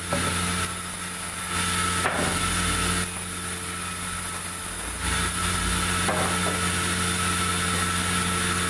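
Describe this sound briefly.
Vertical band sawmill running and cutting planks of light, soft pulai wood.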